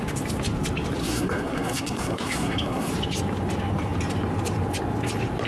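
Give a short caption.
Sharp pops of tennis balls being struck and bouncing on outdoor hard courts, scattered irregularly over a low steady background noise.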